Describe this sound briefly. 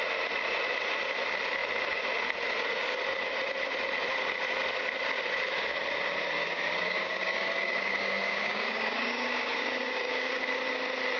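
Traxxas UDR brushless electric RC truck driving, heard from a camera mounted on it: a steady high whine from the motor and drivetrain over a constant rush of tyre and wind noise.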